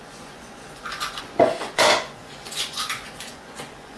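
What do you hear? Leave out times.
Eggs being knocked against the rim of a glass jar to crack them.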